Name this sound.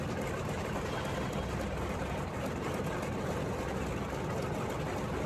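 aircraft engine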